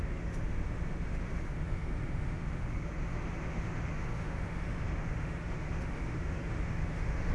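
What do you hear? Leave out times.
Steady rumble of a vehicle driving at speed, heard from inside its cabin: engine hum and tyre and road noise.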